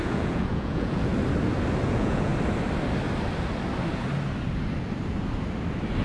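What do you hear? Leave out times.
Ocean surf breaking and washing up the sand, a steady rush with wind buffeting the microphone.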